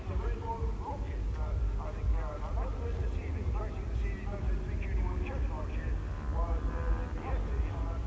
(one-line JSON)
{"title": "Silverstone Circuit, Towcester, UK - british motorcycle grand prix 2019 ... moto three ... fp2 ...", "date": "2019-08-23 13:15:00", "description": "british motorcycle grand prix 2019 ... moto three ... free practice two ... maggotts ... lavalier mics clipped to bag ...", "latitude": "52.07", "longitude": "-1.01", "altitude": "158", "timezone": "Europe/London"}